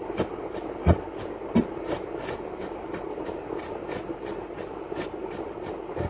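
Car stereo sweeping the AM band as a spirit box: steady static with a regular ticking about three times a second as it steps through stations, and a few short snatches of broadcast sound breaking through. The loudest snatch is right at the start, and the uploader marks it as the word "here".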